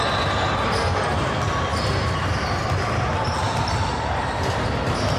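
Basketball bouncing on a gym floor, with voices in the background.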